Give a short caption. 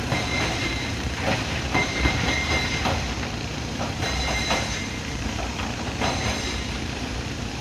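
Heavy machinery running with a steady low rumble, scattered metallic clanks and brief high squeals.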